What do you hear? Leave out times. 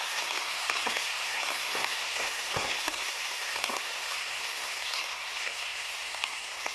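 Sliced red onions sizzling in butter and olive oil in a hot pan, with a little water just added: a steady frying hiss scattered with crackles and pops.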